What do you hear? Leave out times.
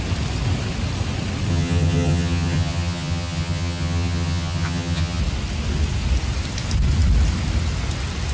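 Heavy rain falling steadily.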